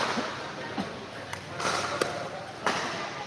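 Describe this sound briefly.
Pickleball paddles striking a perforated plastic pickleball and the ball bouncing on the court: several sharp pocks at uneven intervals.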